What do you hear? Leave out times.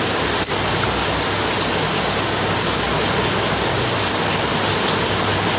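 Pencil scratching on paper in short strokes, over a steady hiss and low hum.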